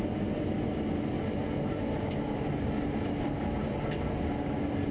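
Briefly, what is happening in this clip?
E36 BMW M3 race car's straight-six engine heard from inside its stripped cabin under hard track driving.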